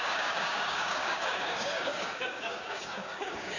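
Studio audience laughing, a dense wash of laughter that sets in just after a punchline and slowly eases off.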